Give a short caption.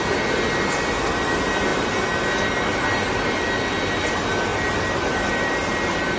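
Heat-transfer printing machinery running: a steady, even rushing noise with two steady high tones over it.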